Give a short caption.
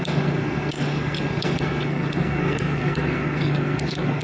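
Small anodized aluminium parts of a disassembled oil catch can clicking and clinking together as they are handled and pulled apart.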